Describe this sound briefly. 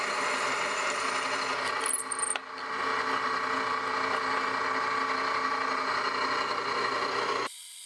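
Drill press running with a twist bit drilling holes through a bar of 1084 high-carbon steel, a steady machine whine with the bit cutting.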